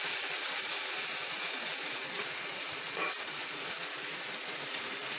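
Diced potatoes sizzling steadily as they fry in a little oil in a pan, with a flat spatula stirring through them. One short click about halfway through.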